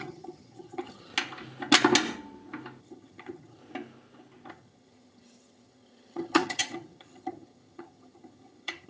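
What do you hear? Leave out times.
Vise on a Scheppach portable band saw being worked by hand: the sliding jaw and threaded screw rub and click in many short strokes.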